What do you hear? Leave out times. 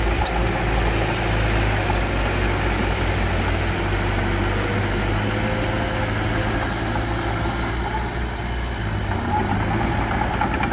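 Diesel engine of earthmoving machinery running steadily under work, with a deep hum.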